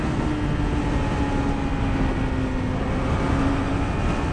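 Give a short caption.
Yamaha YZF-R6 inline-four engine running at freeway cruising speed. It holds a steady note that rises and dips a little with small throttle changes, under heavy low wind rumble on the microphone.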